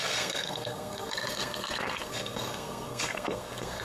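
Two people sipping iced kefir water from glasses: faint sips and swallows with small clinks of ice against glass, and one sharper knock of glass near the end.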